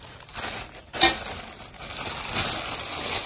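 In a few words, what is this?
plastic bag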